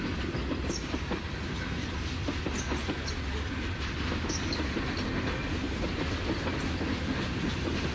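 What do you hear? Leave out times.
Freight train's covered hoppers and tank cars rolling past close by: a steady loud rumble of steel wheels on the rails, with scattered sharp clicks from the wheels.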